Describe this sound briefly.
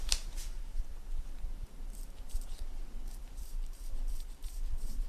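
Straight razor scraping over the skin of a shaven head and neck in many short, repeated strokes.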